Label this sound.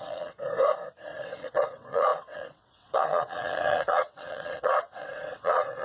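dog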